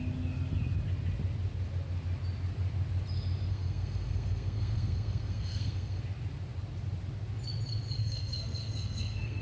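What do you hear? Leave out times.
Steady low rumble of wind buffeting the microphone.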